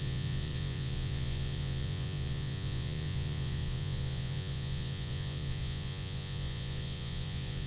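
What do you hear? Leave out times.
Helicopter cabin noise in flight: the steady drone of the engine and rotor, a strong low hum with a fast flutter beneath it, unchanging throughout.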